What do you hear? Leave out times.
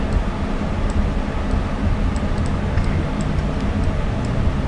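Scattered, irregular clicks of a computer mouse and keyboard over a steady low rumble of background noise.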